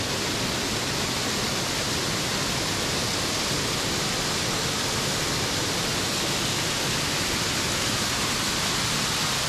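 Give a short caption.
Waterfall rushing: a steady, loud wash of falling water.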